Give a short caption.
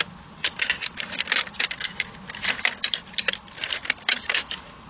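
Aluminium shock-corded pole sections of a Helinox Sunset camp chair frame clicking and clinking as they are pulled apart and folded, in many irregular sharp clicks.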